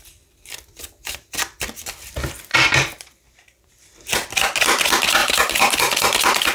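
A deck of tarot cards being handled: scattered light card clicks at first, then, from about four and a half seconds in, a rapid, continuous run of clicks as the deck is shuffled.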